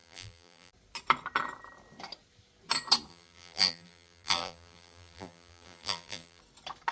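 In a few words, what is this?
bowls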